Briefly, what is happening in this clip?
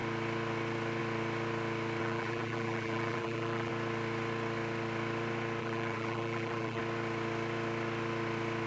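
Craftsman walk-behind lawn mower's small single-cylinder engine running steadily at one constant speed.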